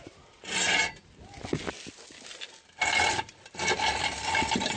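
Metal scraping and rubbing on a concrete floor in rough bursts: one about a second in, then a longer run of strokes from three seconds on, with a single sharp click a little before two seconds.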